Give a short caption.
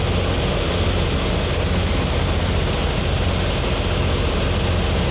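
Diesel engine of a hi-rail excavator running steadily at idle.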